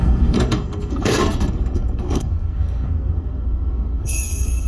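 Steady low hum of a passenger ferry's engines, with clicking and clatter of chopsticks and a plastic food tray between about half a second and two and a half seconds in, the loudest knock just over a second in. A brief high ringing tone sounds near the end.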